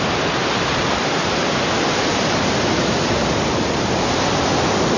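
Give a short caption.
Ocean surf breaking offshore and shallow waves washing up a flat sandy beach, a steady rushing wash of water.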